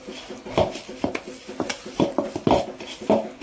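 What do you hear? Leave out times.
Soft yeasted flour dough for kuboos being kneaded by hand in a metal bowl: a run of irregular short thumps and knocks as the dough is pressed and turned against the bowl.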